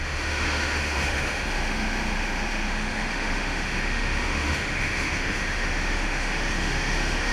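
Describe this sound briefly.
Go-kart running at speed around a track, heard from a camera mounted on the kart, as a steady low engine hum under a wide rush of noise.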